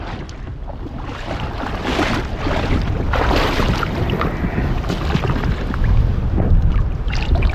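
River water splashing and rushing close by, with wind buffeting the microphone in a low rumble.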